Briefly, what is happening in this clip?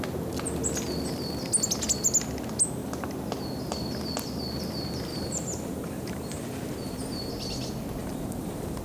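Small birds chirping in the background.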